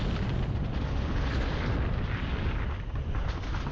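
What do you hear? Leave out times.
Wind rushing over an action camera's microphone and mountain bike tyres rolling over dirt during a fast downhill descent, a loud rumble with irregular surges and dips over the bumps.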